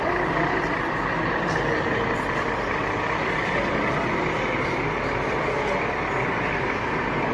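Steady hubbub of many people talking at once in a busy exhibition hall, with no single voice standing out.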